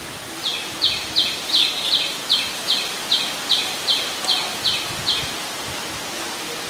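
A bird calling a faint series of about a dozen short, high notes, roughly three a second, starting about half a second in and stopping a little over halfway through.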